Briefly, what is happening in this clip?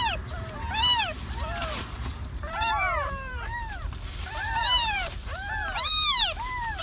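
A litter of very young kittens mewing, many short high-pitched calls that rise and fall in pitch, coming one after another and often overlapping.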